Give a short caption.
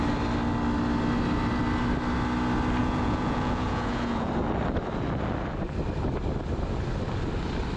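Honda 300 cc single-cylinder motorcycle engine running steadily under way.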